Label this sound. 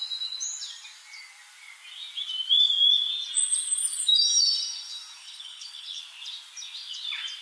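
songbird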